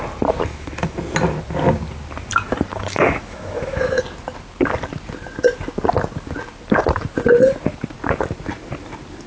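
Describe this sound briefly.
Mouth sounds of someone drinking a basil seed drink from a glass.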